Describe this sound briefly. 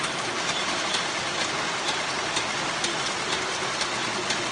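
Treadle-powered Singer sewing machine running steadily, an even mechanical whirr and clatter with faint, regular ticks from the needle mechanism.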